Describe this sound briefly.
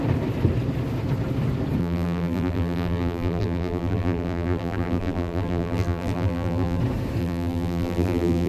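Autec AES-425 in-bay automatic car wash running, heard from inside the car.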